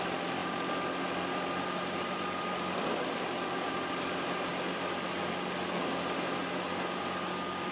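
Wheat thresher running steadily while sheaves of wheat are fed into it: a constant dense whirring from the spinning drum and its drive, with a steady whine held throughout.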